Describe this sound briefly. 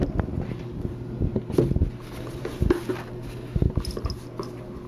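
A cat pawing at, rubbing its face against and mouthing a small cardboard box of catnip, so the box knocks and scrapes on a wooden tabletop in irregular thumps and scuffs.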